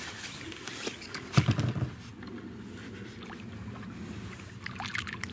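Handling noises in an inflatable fishing boat while a small crucian carp is hooked: scattered knocks and clicks over a steady low rumble, with one loud thump about one and a half seconds in.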